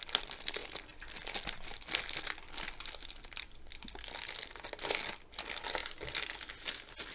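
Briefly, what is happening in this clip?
Clear plastic bag crinkling and crackling as it is torn open and worked off a rolled canvas.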